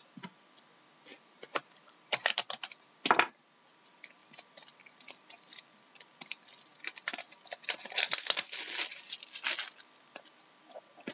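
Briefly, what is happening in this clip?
Hands opening a pack of hockey trading cards: scattered clicks and taps, with short bursts of rustling and scraping as the sleeve comes off and the cards are slid out and shuffled.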